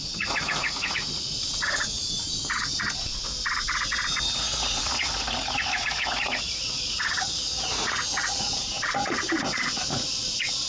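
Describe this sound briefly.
Steady, high-pitched insect chorus, with frequent short bursts of chirps or ticks over it.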